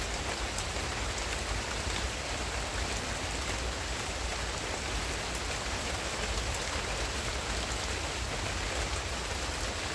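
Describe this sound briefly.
Steady rain falling on palm fronds and leaves, a dense even patter of drops with a low rumble underneath.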